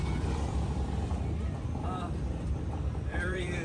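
Steady low rumble of a moving tour tram with wind on the microphone, with brief passenger voices about two seconds in and again near the end.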